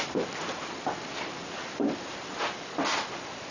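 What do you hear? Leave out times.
A series of about ten irregular knocks and clicks in a small room, unevenly spaced.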